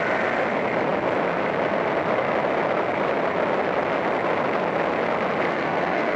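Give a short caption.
Toyota Corolla Levin race car at speed, heard onboard.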